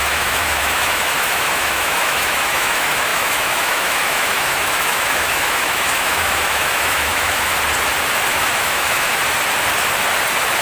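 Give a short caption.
Steady rain falling on a lawn, trees and garden plants: an even, unbroken hiss of raindrops.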